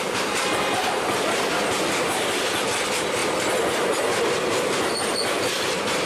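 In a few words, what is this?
freight train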